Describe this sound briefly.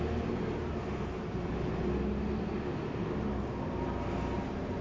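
Cummins ISL9 diesel engine of a 2011 NABI 416.15 transit bus, heard from inside the cabin near the rear, running with a steady rumble.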